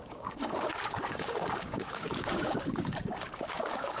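Choppy water lapping and splashing against the hull of a small fishing boat, an irregular run of little slaps and spatters.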